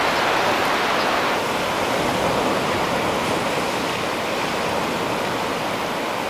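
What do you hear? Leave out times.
Sea surf washing on the shore, a steady rushing noise with some wind.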